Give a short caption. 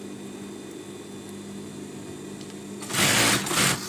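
Industrial sewing machine stitching in five short runs.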